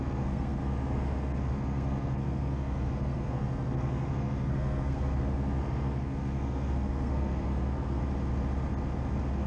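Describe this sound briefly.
Tecnam P2002 JF light aircraft's four-cylinder Rotax engine and propeller running at steady power in the climb-out, a loud, even drone with a deep, low hum and rushing air over it.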